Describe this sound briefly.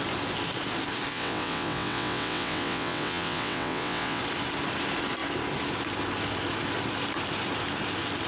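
Shredded chayote and garlic sizzling as they stir-fry in a nonstick pan, with scattered sharp pops and clicks as they are stirred with chopsticks, over a faint steady hum.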